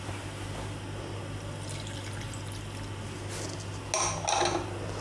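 Lemon juice poured from a small bowl onto diced potatoes, onions and tomatoes in a plastic mixing bowl: a faint liquid trickle over a steady low hum, with a couple of sharp knocks about four seconds in.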